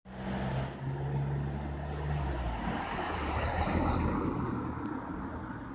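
A low, steady motor hum over a constant rushing noise; the hum fades out about two and a half seconds in while the rushing goes on.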